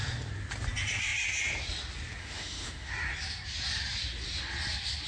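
Crows cawing in the trees, several calls with the loudest about a second in, over a steady low rumble.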